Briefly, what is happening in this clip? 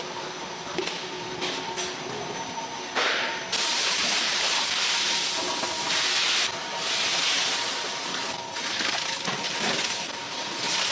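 Food-factory machinery: a steady hiss with clattering and rattling from mechanical mixer arms stirring in stainless-steel cooking kettles.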